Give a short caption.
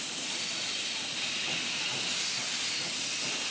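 Steam locomotive 3016 hissing steadily, with steam jetting from its open cylinder drain cocks as it works a passenger train away, the carriages rolling past on the rails.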